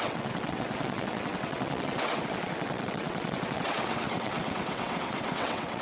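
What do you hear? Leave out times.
Full-auto machine-gun fire, rapid shots running almost without a break.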